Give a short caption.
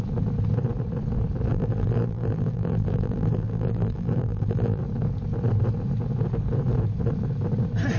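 Steady rumble of wind across the microphone and road-bike tyres rolling on asphalt while riding uphill.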